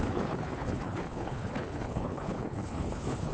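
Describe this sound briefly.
Motorcycle under way.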